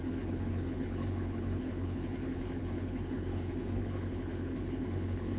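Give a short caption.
Turbocharged 2008 Suzuki GSX-R1000 inline-four engine idling steadily on a MaxxECU standalone ECU, its idle speed slowly rising as the ECU fine-tunes itself. The tuner judges it a healthy engine.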